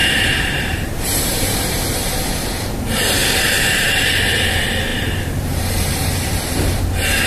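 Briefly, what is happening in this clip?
A man breathing slowly and deeply while holding a yoga pose.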